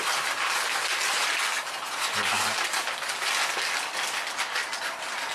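Newspaper crinkling and rustling as a small glass bowl is unwrapped from it by hand, a continuous crackle of many small crackles.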